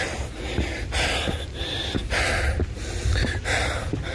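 A tired hiker breathing hard in rhythmic gasps while walking down concrete trail steps, with a footstep landing about every two-thirds of a second.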